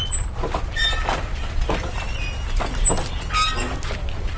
whines of platforms of a floating pier, gulls and lots of wind